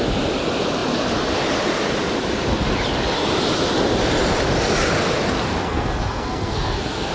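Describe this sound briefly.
Surf washing against a seawall.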